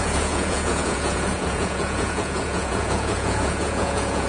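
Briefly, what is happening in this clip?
Engine noise from a Powertrac tractor pulling a power tiller in tow, running steadily with no change in speed.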